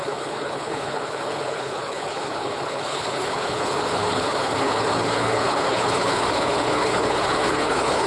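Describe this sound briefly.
A JR Kyushu KiHa 125 diesel railcar pulls out and runs past close by, its engine and wheels getting louder as it comes, with a slowly rising whine at its loudest.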